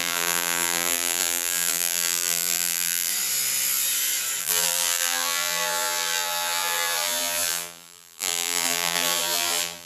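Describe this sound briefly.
Angle grinder with a cut-off wheel cutting through the Ford Model A's steel body panel.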